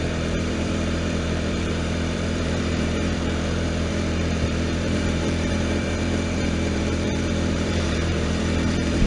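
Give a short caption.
Riding lawn tractor's engine running at a steady speed while being driven.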